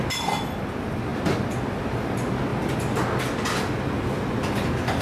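Eatery background noise: a steady din with spoons and dishes clinking a few times.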